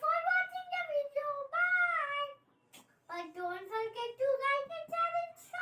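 A young child singing a short tune in a high voice, in two phrases with a brief pause a little after halfway.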